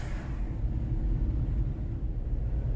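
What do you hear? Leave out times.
Car driving, heard from inside the cabin: a steady low engine and road rumble.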